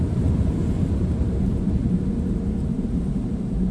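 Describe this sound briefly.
Automatic tunnel car wash machinery heard from inside the car.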